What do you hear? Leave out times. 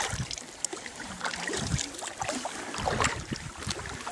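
Kayak paddle strokes in calm water.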